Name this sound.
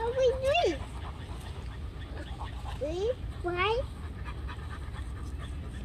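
dog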